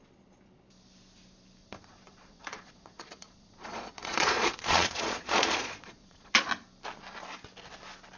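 Crisp bread crust crackling and tearing in a run of short rustling bursts, loudest about halfway through, with one more sharp crackle shortly after. A faint steady hum starts about a second in.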